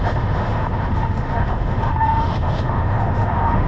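Steady low engine and road rumble heard inside a Mercedes-Benz car's cabin as it drives along.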